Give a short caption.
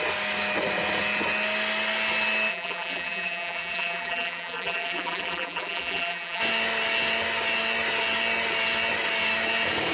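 Electric hand mixer running steadily, its beaters creaming butter and sugar in a glass bowl, with a few brief knocks.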